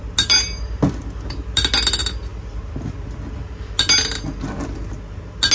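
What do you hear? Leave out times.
Hard candies clinking against glass.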